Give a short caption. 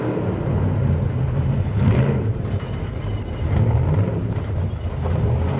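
Off-road Trophy Truck V8 race engines revving hard as the trucks pass, the pitch rising and falling with throttle and gear changes.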